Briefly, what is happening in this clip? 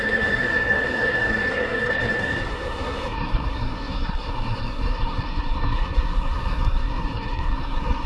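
Jet aircraft engine running at idle with a steady high whine.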